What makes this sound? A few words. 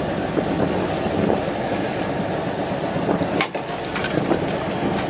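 wind noise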